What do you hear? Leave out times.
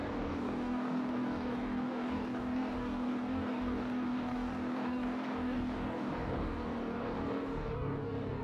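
Engine of a handlebar-steered off-road vehicle running loud and steady while riding a sandy trail.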